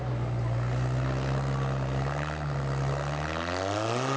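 Off-road trial buggy's engine running under load as it climbs over boulders, holding a steady note and then revving up about three and a half seconds in.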